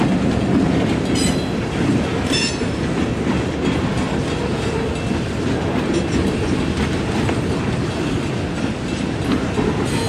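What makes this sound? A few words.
train horn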